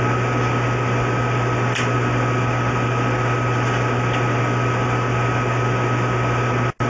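Steady electrical hum and hiss from the sewer inspection camera's recording equipment, with one sharp click about one and a half seconds in and a brief dropout near the end.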